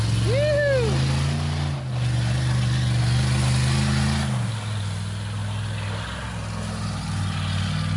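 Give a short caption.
Chevy K1500 pickup's engine revving up and down again and again as the truck spins its tires in the snow.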